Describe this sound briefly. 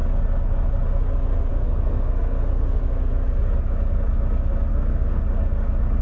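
Diesel engine of a Volvo semi-truck idling, heard from inside the cab as a steady low rumble.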